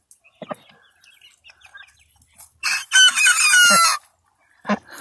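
A young cockerel gives a short crow, a little over a second long, about three seconds in.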